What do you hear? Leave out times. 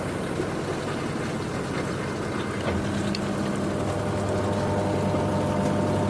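Samsung washing machine running on a leak-test cycle after its hoses were replaced: a loud, steady mechanical hum.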